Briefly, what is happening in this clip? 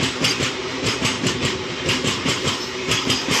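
Freight train wagons rolling past at close range.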